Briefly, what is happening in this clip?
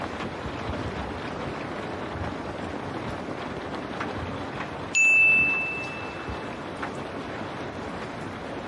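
Steady rain on window glass, an even hiss throughout.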